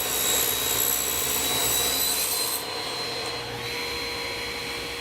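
Table saw running steadily as a walnut board on a sled is pushed through the blade to cut a straight edge. It is a steady machine noise with a faint high tone, and it shifts and drops slightly about three seconds in.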